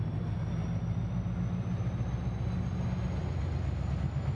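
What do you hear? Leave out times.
Metrolink diesel passenger trains: a locomotive's steady engine drone passing close.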